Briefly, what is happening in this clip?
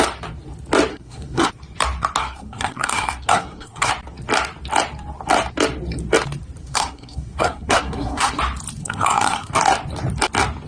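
A block of dry white chalk being bitten and chewed close to the microphone.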